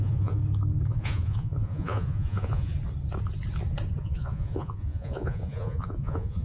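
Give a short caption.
A dog gnawing a hard bone-shaped chew treat.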